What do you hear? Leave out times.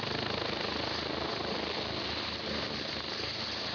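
Eurocopter EC-145 twin-turbine helicopter hovering low and close overhead as it takes off: a loud, steady mix of rapid main-rotor beat and turbine whine.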